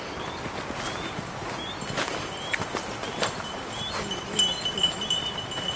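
Footsteps crunching irregularly over a dry dirt trail and forest litter. A faint short high chirp repeats every half second or so, and a clear high ringing tone sounds briefly about four and a half seconds in.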